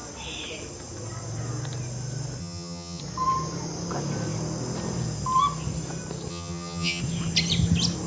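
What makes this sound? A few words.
insects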